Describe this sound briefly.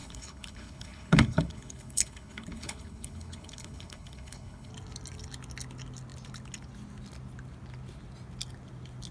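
Pet raccoon chewing seedless grapes, with scattered small wet clicks and a few louder sharp knocks.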